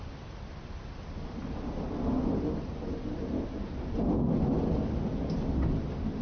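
Steady rain falling on a pool's surface, with a low roll of thunder building about a second in, loudest about four seconds in, then easing off.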